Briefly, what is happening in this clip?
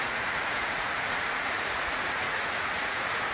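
Heavy rain falling steadily: a dense, even hiss with no letup.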